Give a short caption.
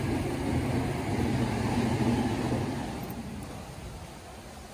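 Outdoor street noise with wind buffeting the microphone in low thumps.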